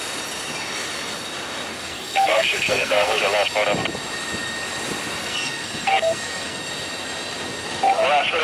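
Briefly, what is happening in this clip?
Intermodal freight train's cars rolling past on a curve, steel wheels squealing with thin, steady high tones over the rumble of the cars.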